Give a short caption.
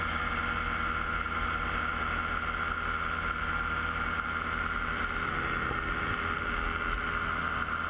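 Paramotor's Yamaha JR120 engine and propeller running steadily in flight, a loud, even drone.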